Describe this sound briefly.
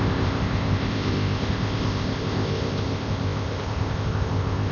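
Large farm tractors' diesel engines running as they drive past one after another.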